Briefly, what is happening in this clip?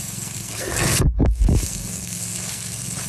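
Water hissing as it sprays under pressure from a broken buried water pipe, over a steady low hum.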